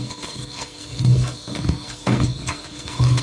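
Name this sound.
dough mixing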